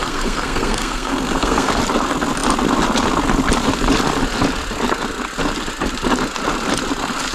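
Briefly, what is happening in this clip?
Mountain bike climbing a rough, rocky trail: tyres crunching over loose rock, with scattered clicks and knocks from the bike.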